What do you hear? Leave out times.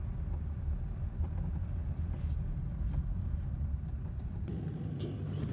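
Low road and engine rumble of a moving car, heard from inside the cabin.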